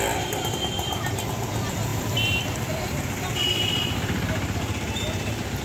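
Busy street ambience: steady traffic noise with people's voices, and a few short high-pitched tones.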